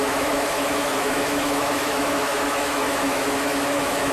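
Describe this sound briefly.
Aircraft-carrier flight-deck noise: a steady rush of wind and machinery.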